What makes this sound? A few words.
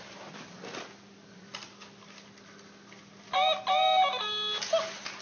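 toy remote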